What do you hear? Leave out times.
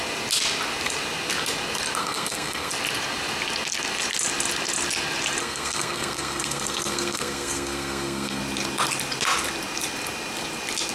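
Toy poodle eating dry kibble from a bowl: irregular crunching and clicking as it chews and pushes the kibble around the bowl.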